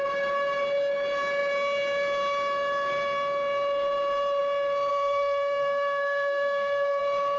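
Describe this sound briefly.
Civil defence siren sounding to mark a moment of silence.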